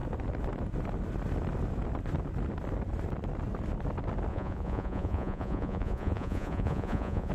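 Wind buffeting the microphone of a moving motorcycle, a loud steady rush with road and engine noise beneath it. It cuts in suddenly at the start.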